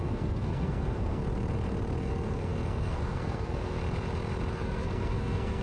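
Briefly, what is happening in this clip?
Racing go-kart's small engine running hard at speed, heard onboard, its pitch wavering a little up and down through the lap, over a steady rumble of wind and track noise.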